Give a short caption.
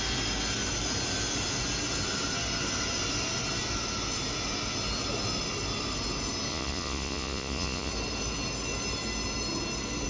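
Boeing 757-300's jet engines spooling down after shutdown.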